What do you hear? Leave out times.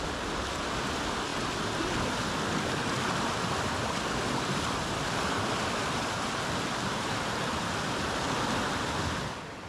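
Fast floodwater rushing and churning past a footbridge, a loud steady rush.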